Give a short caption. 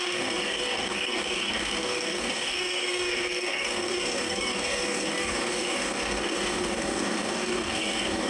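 Scroll saw running with its blade cutting through a thick wooden blank in a compound cut.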